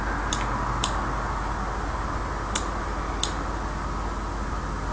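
Computer mouse clicking four times, sharp single clicks a second or so apart, over a low steady hum of room and microphone noise.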